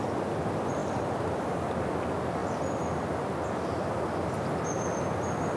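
Wind blowing steadily through Mediterranean pine trees, a soft even rush with no gusts, with a few faint high chirps about a half, two and a half and four and a half seconds in.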